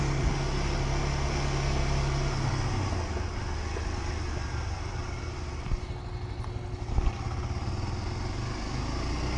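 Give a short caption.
Honda Dominator 250 cc dual-sport motorcycle engine running while ridden.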